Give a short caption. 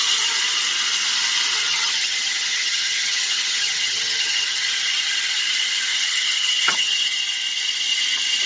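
Vertical band saw running and ripping wood lengthwise: a steady high hiss of blade through timber, with a few faint clicks scattered through.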